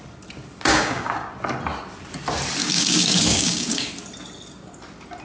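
A sharp knock about half a second in, then a kitchen tap running into the sink for about a second and a half, fading out before the end.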